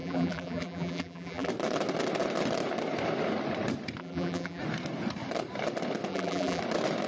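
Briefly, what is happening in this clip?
Fireworks display.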